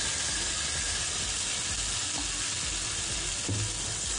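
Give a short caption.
A few light clicks of a utensil against a non-stick pan.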